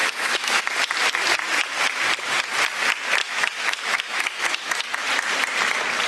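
Audience applauding, many hands clapping at a steady level, the claps becoming less distinct near the end.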